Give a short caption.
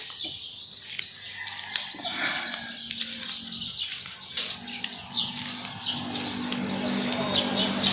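Birds chirping faintly, many short calls one after another.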